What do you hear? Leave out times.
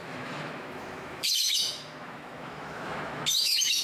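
Lovebirds chirping.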